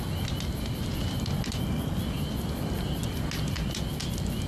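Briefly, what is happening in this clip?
Outdoor evening ambience: a low steady rumble under a thin, continuous chirring of insects, with a few sharp crackles scattered through it.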